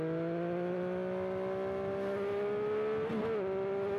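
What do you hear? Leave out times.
2017 Triumph Street Triple 765 RS three-cylinder engine through a Scorpion Serket Taper carbon slip-on exhaust, heard from the rider's seat on the move.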